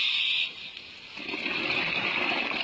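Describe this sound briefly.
Scuba diver breathing through a regulator.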